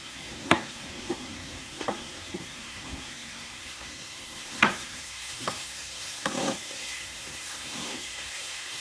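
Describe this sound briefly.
Kitchen knife slicing through an Italian gourd and knocking on a plastic cutting board: about a dozen sharp knocks at irregular spacing, over a steady hiss.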